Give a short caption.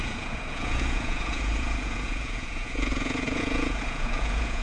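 Dirt bike engine running as it is ridden along a rough dirt trail.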